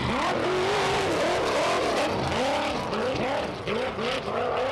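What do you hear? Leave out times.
Rock bouncer race buggies' engines revving hard, the pitch climbing and dropping again and again.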